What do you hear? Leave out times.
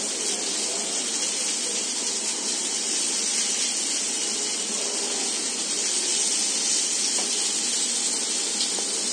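Paneer tikka skewers sizzling on a hot tawa over a gas burner: a steady hiss that holds the same level throughout.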